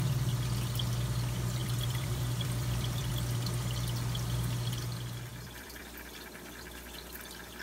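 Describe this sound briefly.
Aquarium air pump and bubbler running: a steady low hum under water bubbling and trickling.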